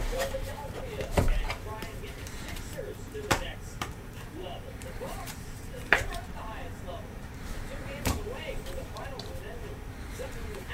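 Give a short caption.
Trading cards and plastic card holders being handled: scattered light clicks and taps, about seven over the stretch, with a faint voice underneath.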